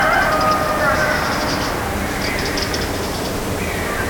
Soundscapes > Nature
Early morning countryside atmosphere.